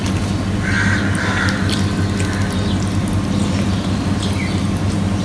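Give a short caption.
Hand-eating sounds: fingers mixing and squishing rice on a steel plate, with small clicks and mouth sounds, over a steady low hum.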